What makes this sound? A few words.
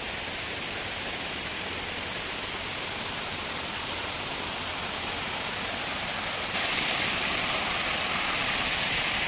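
waterfall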